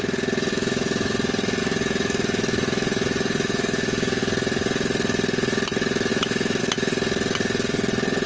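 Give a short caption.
A small engine running steadily at one constant speed, a continuous drone with a steady hum over it and no change in pitch.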